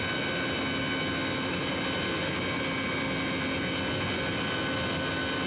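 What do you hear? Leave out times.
Electric motor and centrifugal pump running steadily, a loud unbroken hum and whine with several steady tones standing out above the machine noise.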